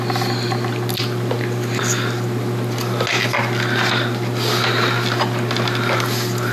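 Handling noise of a plastic RC toy car being turned about against its cardboard box: scattered light clicks and knocks, a sharp one about a second in and two close together a little past three seconds, over a steady low hum.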